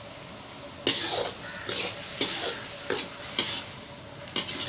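Metal spatula stirring and scraping masala in a metal karahi, with the sizzle of frying. The strokes start about a second in, each with a sharp clack of spatula on pan. The spices are being fried down just after a cup of yogurt went in.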